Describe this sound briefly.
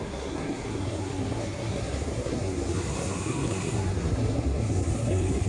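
Diesel locomotive hauling a passenger train into the station: the engine's low drone grows steadily louder as it approaches.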